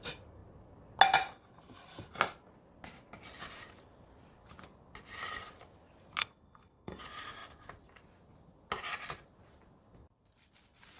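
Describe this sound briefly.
Chef's knife slicing an onion on a wooden cutting board.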